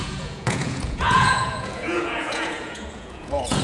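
Volleyball being struck in an echoing indoor arena: sharp hits about half a second in, just after a second in and near the end, with players' shouts and crowd voices between them.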